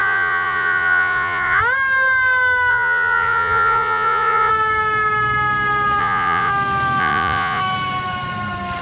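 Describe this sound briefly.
FDNY Tower Ladder 35's mechanical siren wailing as the truck passes.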